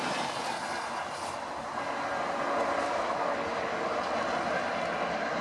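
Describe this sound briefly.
Indian Railways double-decker express coaches rolling past at speed, a dense steady rush of wheel-on-rail noise.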